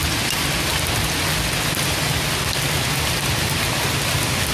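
Steady rain falling on wet ground and puddles, with a couple of sharp ticks from drops.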